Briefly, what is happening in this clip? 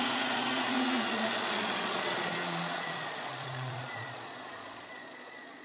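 Tool post grinder running steadily with its wheel on the blued taper of an R8 tool during a dry trial grind.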